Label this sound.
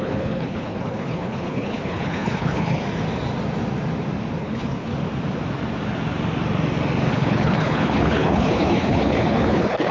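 traffic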